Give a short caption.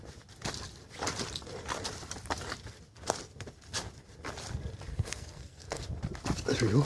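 Footsteps crunching through dry leaf litter and brush, with twigs and branches rustling and snapping as someone pushes through.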